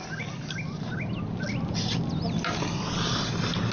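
Thick noodles being eaten close to the microphone: wet chewing and smacking with small clicks, then a hissing slurp about three seconds in.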